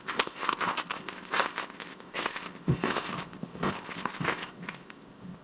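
Footsteps crunching on dry forest-floor litter and dry ground, a crackling step roughly every half second, dying away about five seconds in.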